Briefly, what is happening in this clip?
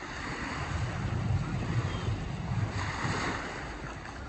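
Small waves washing up onto a sandy beach, the wash rising and falling, with wind rumbling on the microphone.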